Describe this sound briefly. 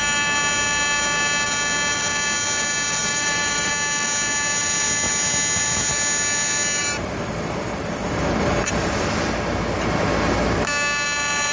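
AC TIG welding arc on aluminum: a steady, loud buzz with many overtones.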